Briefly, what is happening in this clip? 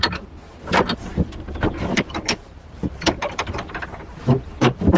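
Irregular sharp metallic clicks and knocks as a bent scooter brake lever is worked in a cast-iron bench vise, the vise and its handle being turned and shifted while the lever is straightened.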